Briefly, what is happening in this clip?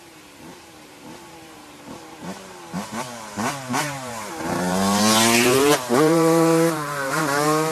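Honda CR125 two-stroke motocross bike accelerating hard along the road, its engine pitch climbing and dropping again with each quick gear change.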